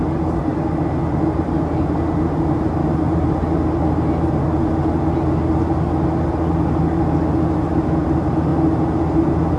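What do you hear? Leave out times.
Steady cabin noise of a Boeing 737-800 in flight: an even rush of airflow over a constant hum from its CFM56-7B engines, heard from a forward seat.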